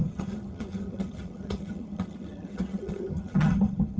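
Gloved hands patting raw chicken halves dry with a paper towel on a metal sheet pan: light rustling and dabbing, with a louder thump about three and a half seconds in.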